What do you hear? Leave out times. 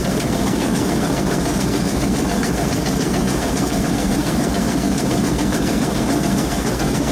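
The steam launch Consuta's steam engine running steadily under way, a rapid, even beat.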